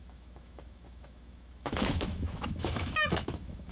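A domestic cat pouncing on and batting at a stuffed fabric stick toy on carpet, with a rustling scuffle starting about two seconds in. Partway through comes one short, wavering cat call.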